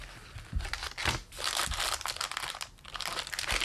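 Foil-wrapped Magic: The Gathering Jumpstart booster packs crinkling as hands handle and stack them: irregular rustling with a couple of sharper knocks.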